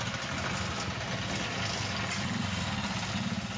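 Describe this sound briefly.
Vintage trials motorcycle engines running at low revs, the throttle opened and closed in short bursts so the engine note keeps rising and falling.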